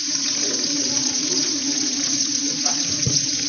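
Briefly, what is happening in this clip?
Tofu cubes deep-frying in hot oil in a wok, a steady sizzling hiss.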